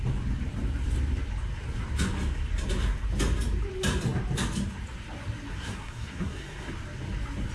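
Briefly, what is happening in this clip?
Commercial kitchen noise: a steady low rumble of running kitchen equipment, with scattered sharp knocks and clatter of utensils and dishes.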